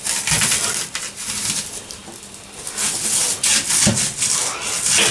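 Sharp kitchen knife slicing lengthways through a large onion on a wooden chopping board: a rasping cut with small clicks, and one sharp knock on the board about four seconds in.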